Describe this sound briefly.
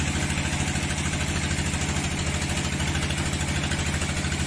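Band sawmill running, its vertical blade sawing lengthwise through a log on the carriage: a steady machine drone with a constant hiss of cutting.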